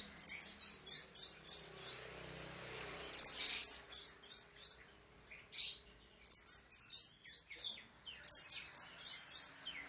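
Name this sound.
orange-headed thrush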